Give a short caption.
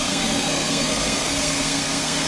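Hercus PC200 CNC lathe's spindle running while a threading insert cuts an external thread in free-cutting mild steel.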